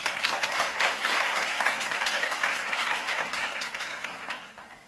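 Audience applauding, a dense clapping that dies away about four and a half seconds in.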